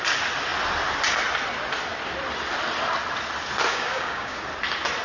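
Ice hockey game sound in an arena: about four sharp clacks of stick, puck or boards over a steady wash of crowd voices and rink noise.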